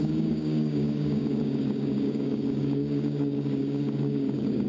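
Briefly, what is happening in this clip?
FPV quadcopter's electric motors and propellers buzzing loud and close from an onboard camera, the pitch wavering up and down with the throttle.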